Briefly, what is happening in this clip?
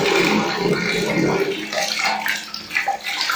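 Hot water from a wood-fired water heater pouring out of a steel outlet pipe into a steel bucket of water, a continuous splashing stream.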